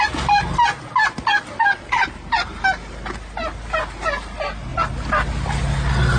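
Asian elephant chirping: a rapid series of short, high-pitched squeaky calls, about three a second, loud at first and fading away over about five seconds.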